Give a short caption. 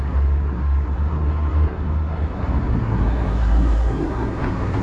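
Road traffic on a city avenue: cars and trucks driving past with a steady mix of engine hum and tyre noise.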